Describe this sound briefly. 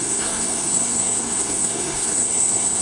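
Steady machinery noise of a crab-processing line, with conveyors and stainless processing machines running, and a steady high-pitched whine over it.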